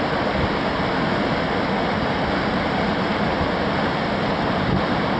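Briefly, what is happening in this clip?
Whitewater rushing steadily through a standing river wave.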